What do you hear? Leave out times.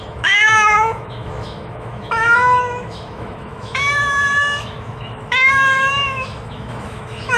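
Mother cat meowing over and over, calling her kittens.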